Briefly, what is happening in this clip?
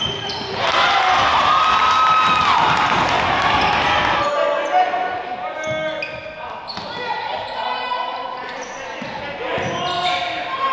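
Live gym sound at a basketball game.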